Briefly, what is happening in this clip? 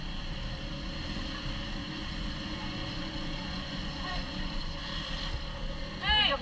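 A motor running steadily, a low drone with a steady hum over it.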